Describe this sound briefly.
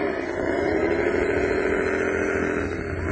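Radio-controlled wheel loader's drive motor whining as it crawls over loose dirt, the pitch rising and falling with the throttle.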